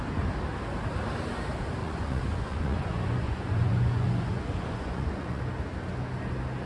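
Steady rumble of city street traffic, with a vehicle engine's low hum growing louder about halfway through.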